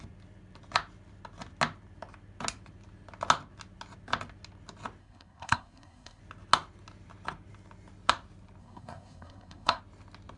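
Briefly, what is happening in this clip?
Sharp kitchen knife chopping a bar of white chocolate on a wooden chopping board.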